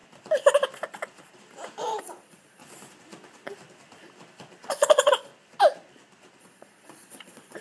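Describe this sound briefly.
A toddler laughing in several short, high-pitched bursts, with quiet gaps between them.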